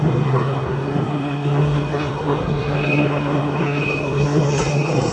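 City street traffic: a steady engine hum under road noise. From about halfway, a short high beep repeats at a steady pace, about every two-thirds of a second.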